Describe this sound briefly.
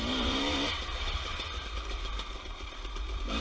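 Off-road motorcycle engine revving up and falling back again and again as the throttle is worked through the trail's turns. Under it are a constant low rumble of wind on the camera microphone and chassis rattle.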